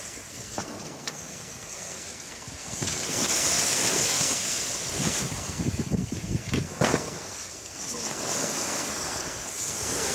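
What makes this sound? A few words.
sailboat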